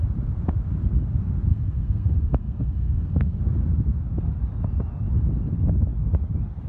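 Wind buffeting the microphone of a camera moving along a road in an open vehicle, a loud, steady low rumble with scattered sharp clicks through it.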